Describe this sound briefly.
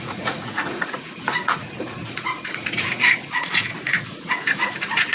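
Clinks and clicks of metal hand tools and bolts being handled while a scooter's CVT cover is fitted.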